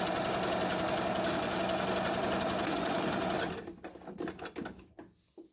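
JUKI HZL-353Z domestic sewing machine stitching at full speed, a rapid, even mechanical clatter that stops abruptly about three and a half seconds in. A few light clicks and handling noises follow as the fabric is taken out from under the foot.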